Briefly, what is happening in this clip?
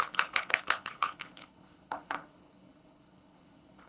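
Soap slime being stirred with a plastic spoon in a bowl.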